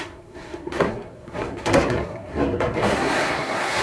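GE dryer drum being lifted and guided out of the cabinet, its metal rim scraping and rubbing against the cabinet: a few short scrapes, then a longer continuous scrape near the end.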